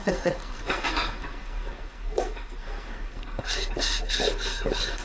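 Metal nippers cutting and prying at the stitched leather welt of a boot to take the welt off: three sharp clicks in the first half second, a single click a little past halfway, then lighter scattered snips and scraping.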